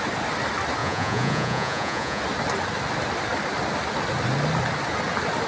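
Water pouring over a low stone weir: a steady, even rush of falling water.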